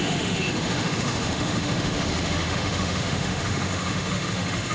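The engine of an auto-rickshaw, heard from the passenger bench inside, running steadily as the vehicle drives along.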